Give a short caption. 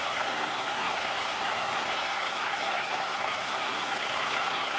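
Kubota compact tractor's diesel engine running steadily at a low, even speed.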